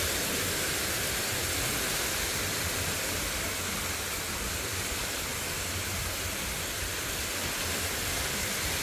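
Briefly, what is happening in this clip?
Steady seaside noise of small waves washing on a calm shore, with wind rumbling on the microphone.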